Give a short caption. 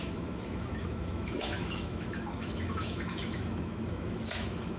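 Pieces of cleaned squid being put into a stainless steel pan.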